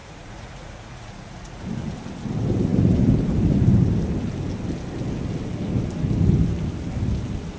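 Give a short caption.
Heavy rain falling steadily.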